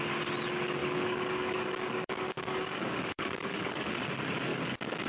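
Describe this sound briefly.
Steady wind and road noise inside a Ford Crown Victoria Police Interceptor cruising at highway speed.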